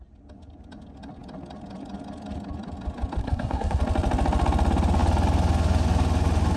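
An 8 hp single-cylinder diesel pumpset engine starting up. A rhythmic beat speeds up and grows louder over about four seconds, then settles into steady running.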